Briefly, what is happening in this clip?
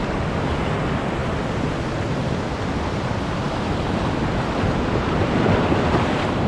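Ocean surf washing and surging over a rocky shore ledge.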